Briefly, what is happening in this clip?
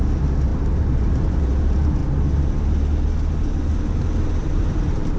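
Mercedes Sprinter 310 diesel van heard from inside the cab while driving on the road: a steady low engine drone mixed with tyre and wind noise, holding an even level throughout.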